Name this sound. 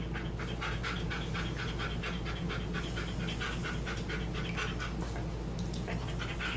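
dog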